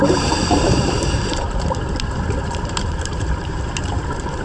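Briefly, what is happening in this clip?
Scuba diver breathing through a regulator underwater.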